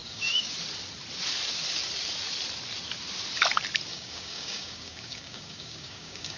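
Rice plants rustling and paddy water softly sloshing as weeds are pulled out by hand. A couple of sharp clicks come a little past the middle, and a single short bird chirp sounds near the start.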